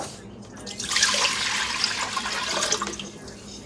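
Water poured from a plastic pitcher into a large cooking pot, a steady splashing pour that starts about a second in and lasts about two seconds.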